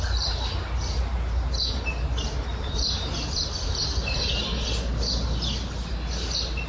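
Small birds chirping faintly, short high calls scattered throughout, over a low steady rumble.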